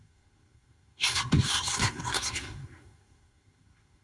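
A short scratchy rubbing with a couple of light knocks, starting about a second in and fading out within two seconds: a paintbrush working on a laser-cut wooden cutout that is held and shifted on the work table.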